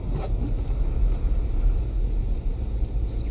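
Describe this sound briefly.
Car engine and road noise heard from inside the cabin of a moving car: a steady low rumble.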